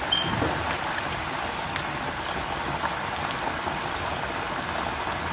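Chunky potato chips deep-frying in a pot of hot oil: a steady bubbling sizzle with a few faint pops.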